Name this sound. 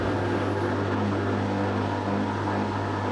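tumble dryer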